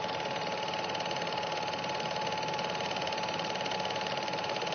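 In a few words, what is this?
machine sound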